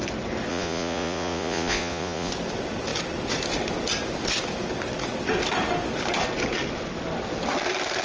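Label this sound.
currency counter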